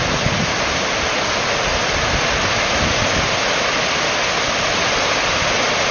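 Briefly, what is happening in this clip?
Floodwater of the swollen River Timiș spilling over a low concrete weir and churning into whitewater: a loud, steady rush of water.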